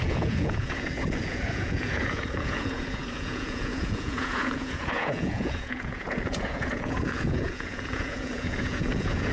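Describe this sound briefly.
Mountain bike riding down a dirt singletrack: tyres rolling over the dirt with occasional knocks and clatters from bumps, under steady wind rush on the microphone.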